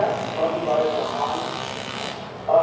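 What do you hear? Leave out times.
Indistinct man's voice talking off-microphone, not clear enough to make out words.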